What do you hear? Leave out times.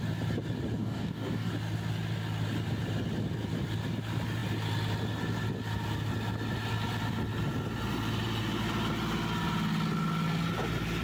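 John Deere 5042D tractor's three-cylinder diesel engine running steadily as it works through a flooded paddy field on cage wheels.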